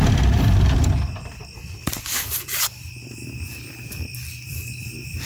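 Kubota V2607 four-cylinder diesel in a Bobcat skid steer idling, then shut off, running down to a stop within about a second. Crickets chirp faintly afterwards, with one sharp click about one and a half seconds in.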